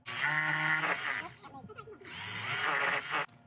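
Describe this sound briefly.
Cordless power drill motors whining in short runs, speeding up and winding down several times with pauses between: a hammer drill boring into brick and a driver sinking Tapcon concrete screws to fasten a wooden ledger board to the wall.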